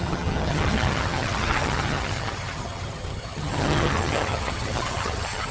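Rushing, splashing water in two surges, one at the start and another about three and a half seconds in, then easing off.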